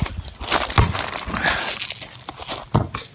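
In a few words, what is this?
knocks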